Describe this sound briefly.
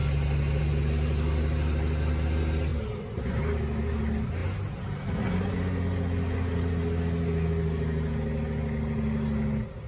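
Caterpillar 3306 inline-six diesel in a 1999 Ford Sterling truck running under load at steady revs.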